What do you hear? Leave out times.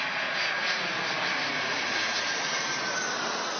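Twin-engine jet airliner passing low overhead on approach: a loud, steady jet engine roar with fan whine on top.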